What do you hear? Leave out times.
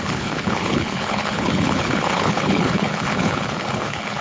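Steady rain pattering on an umbrella overhead and on the wet pavement.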